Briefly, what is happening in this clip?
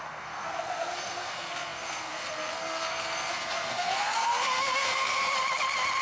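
Radio-controlled racing catamaran's motor running at high throttle with a high, warbling whine as the boat skims the water.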